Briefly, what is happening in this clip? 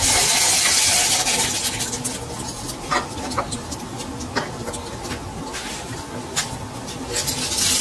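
Foil-faced bubble insulation crinkling and rubbing against a plastic ABS tube as it is handled and fitted inside, in scattered rustling spells.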